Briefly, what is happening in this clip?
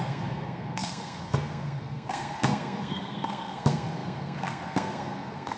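One-wall handball rally.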